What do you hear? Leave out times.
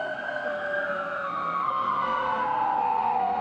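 Emergency sirens of a fire engine and a rescue ambulance responding: overlapping wails and fast yelps, with one long, slowly falling siren tone.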